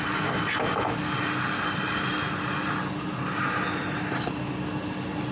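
A person sipping tea from a small cup: two short slurps about a second in, then a breathy exhale near four seconds, over a steady low hum.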